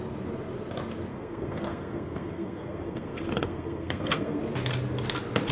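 Computer keyboard keys clicking as a Ctrl+C, Ctrl+V copy-and-paste shortcut is pressed. A few separate faint clicks come early on, and the presses come closer together from about three seconds in.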